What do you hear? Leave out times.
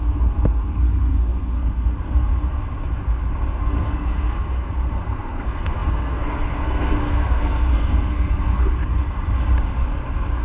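Motorcycle engine running steadily while riding, with a strong low rumble of wind on the microphone.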